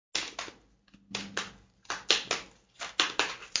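A deck of tarot cards being shuffled and handled: a string of short, irregular papery slaps and rustles starting just after the beginning.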